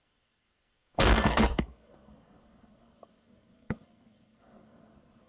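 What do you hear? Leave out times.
Shotgun fire at geese passing overhead.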